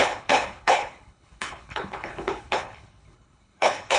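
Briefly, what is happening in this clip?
Plastic straws and straw cups tapped and banged on plastic booster-seat trays by toddlers: sharp knocks in quick runs of three or four, with short pauses between the runs.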